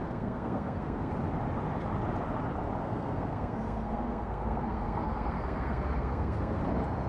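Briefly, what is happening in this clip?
City street traffic: a steady wash of passing cars.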